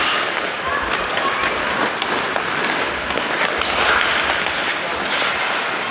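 Ice hockey play: skate blades scraping across the ice, with scattered sharp clicks of sticks striking the puck and the ice.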